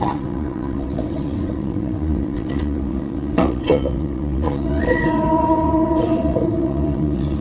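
A steady low rumble and hum, with two sharp clinks of a steel spoon against a steel tumbler about three seconds in, and a steady whistle-like tone lasting about two seconds just after.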